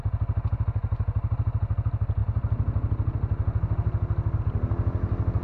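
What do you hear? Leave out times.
A CFMoto ATV's engine idles with a steady, low, even throb.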